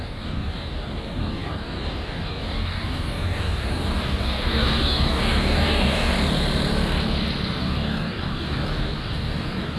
北辰公有市場, Magong City - Walking through the market
Walking through the market, Traffic Sound, Birds singing